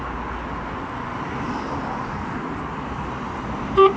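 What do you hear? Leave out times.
Heavy lorries and cars driving past on a busy road: a steady traffic noise with engines swelling and fading as they pass.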